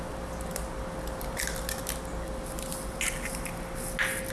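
A raw egg being cracked on a bowl and its shell pulled apart: a few short, faint cracks and clicks.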